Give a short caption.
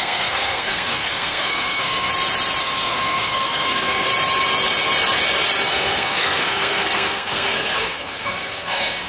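Corded circular saw running steadily as it is pushed along an aluminium guide rail, its blade trimming the rail's plastic anti-chip edge strip to size.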